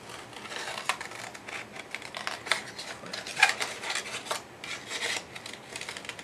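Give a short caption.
Scissors cutting a sheet of patterned craft paper.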